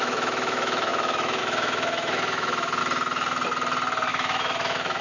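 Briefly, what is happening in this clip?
Small engine of a remote-controlled self-propelled flail mower running hard with a fast, even pulsing as the machine cuts grass.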